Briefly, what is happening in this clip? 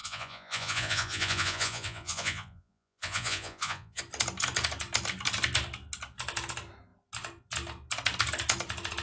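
Computer keyboard typing in rapid bursts of keystrokes.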